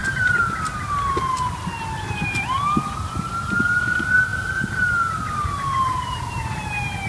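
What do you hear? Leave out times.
Emergency-vehicle siren in a slow wail.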